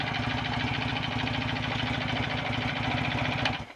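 BSA A65 650 cc parallel-twin engine on a hot, slow tickover, running evenly with a sharp click right at the start, then stalled on purpose: it dies suddenly near the end.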